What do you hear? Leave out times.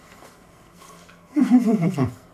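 A person chewing a mouthful of hard-shell taco, with faint crunching and mouth noises.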